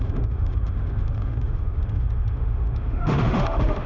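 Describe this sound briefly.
Steady low road and engine rumble inside a car skidding on a snowy highway.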